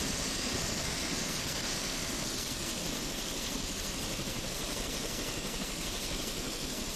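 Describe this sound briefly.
Turbine helicopter running on the ground with its main rotor turning, a steady rapid rotor chop under a turbine hiss.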